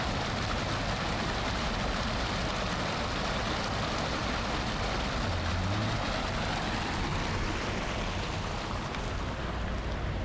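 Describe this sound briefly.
Small rocky mountain stream rushing over stones in a low cascade.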